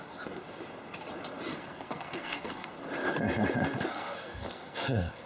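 Scattered clicks, knocks and scrapes of a man climbing through a square opening in a stone tower floor strewn with rubble and planks. A man's voice gives short falling calls or grunts about three and a half seconds in and, loudest, about five seconds in.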